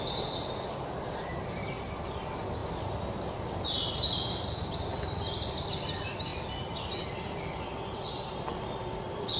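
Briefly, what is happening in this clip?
Outdoor ambience of many birds chirping and trilling over a faint steady hum.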